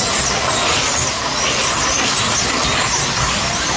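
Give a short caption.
Several electric slot car trucks racing round a multi-lane track: their small motors and gears whine, the pitch rising and falling over and over as the cars speed up and slow for the curves, with frequent short clicks and rattles from the cars on the track.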